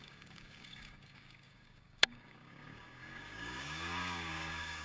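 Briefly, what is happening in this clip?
Ski-Doo Tundra snowmobile engine running under throttle in deep powder, its pitch wavering.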